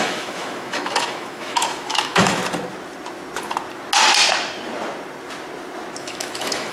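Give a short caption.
Microwave oven running with a steady low hum, now working normally on a new fuse after its faulty high-voltage capacitor was replaced.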